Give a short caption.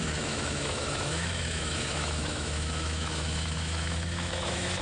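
Pegasus XL-SE microlight trike's two-stroke engine and propeller running as the trike taxis on the ground.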